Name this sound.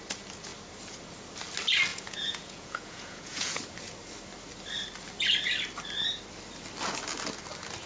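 wrapping paper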